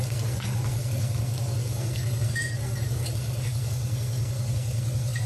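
Metal spatula scraping and clinking on a steel teppanyaki griddle over a faint sizzle, with a ringing metal clink about two and a half seconds in, all over a steady low hum.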